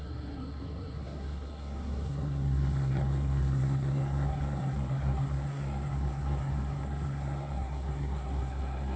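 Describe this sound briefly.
Small ride-on tandem drum roller's engine running steadily as the machine drives slowly over grass.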